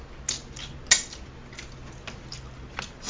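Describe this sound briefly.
Metal spoon clinking and scraping against a rice bowl and a plastic food container, a series of sharp irregular clicks, with close-miked eating sounds.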